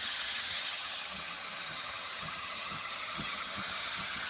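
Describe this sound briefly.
Saddle-tank steam locomotive Sir Cecil A. Cochrane hissing steam.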